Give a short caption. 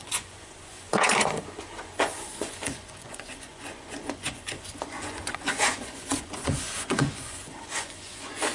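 Sparse small clicks and taps from a screwdriver and loose trim parts as small screws and a trim piece are taken off a Mercedes-Benz W116 door panel.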